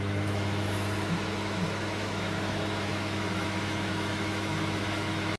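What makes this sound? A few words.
microwave oven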